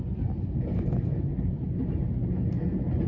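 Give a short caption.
JR West 287-series electric limited-express train running at speed, heard from inside the car: a steady low rumble with scattered light clicks.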